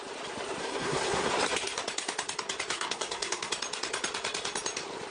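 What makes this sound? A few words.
air hammer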